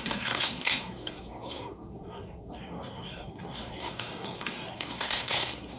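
Fresh leafy greens being torn and plucked from their stems by hand, a crisp rustling and crackling of leaves and snapping stalks, loudest in the first second and again about five seconds in.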